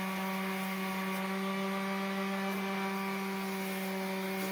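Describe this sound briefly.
Bauer corded electric sander running steadily against the rusty, painted steel of a lawn mower deck, its motor humming at a constant pitch.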